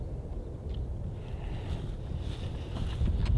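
Wind buffeting the microphone, an uneven low rumble, with a faint hiss joining about halfway and a few light clicks near the end.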